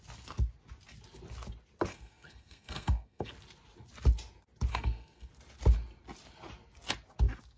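A bench scraper scraping butter across a cutting board covered in plastic cling wrap, with irregular knocks as the scraper hits the board and crinkling of the cling wrap.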